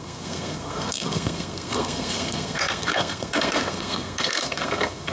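13 mm spanners working a bolt on a motorcycle's headlight-guard mount: a run of small metallic clicks and ticks, sparse at first and coming thick and fast in the second half, as the bolt is done up loosely, not tightened.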